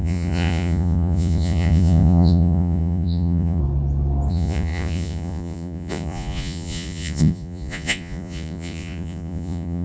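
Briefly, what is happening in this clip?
Plastic and metal engine parts being handled and pushed into place on a generator, with a few sharp clicks and knocks.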